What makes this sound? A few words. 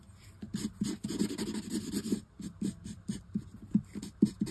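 marker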